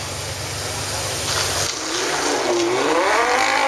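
Lamborghini Gallardo Spyder's V10 giving a low rumble, then about two seconds in accelerating hard, its pitch climbing and then dropping near the end as it shifts up a gear.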